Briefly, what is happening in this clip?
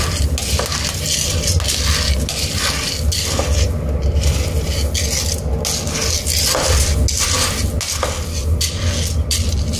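Raw green coffee beans rattling and scraping in a pan as a wooden spoon stirs them during pan-roasting, with a dense, irregular patter of clicks from the beans and spoon against the pan.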